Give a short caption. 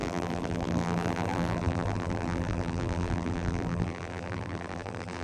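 City road traffic.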